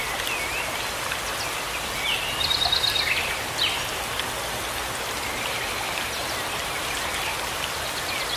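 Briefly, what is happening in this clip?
Steady rain falling on forest leaves.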